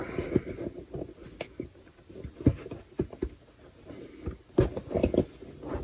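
Hand-work noise from prying hog rings open on a car seat cover with needle-nose pliers: scattered small clicks and rustling of the fabric cover against the foam, with one sharp metallic click just before four and a half seconds in.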